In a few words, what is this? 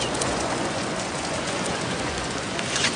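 outdoor ambience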